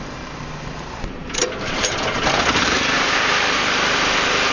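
A low steady engine hum, then a few sharp clicks about one and a half seconds in, after which a small motor runs steadily and louder.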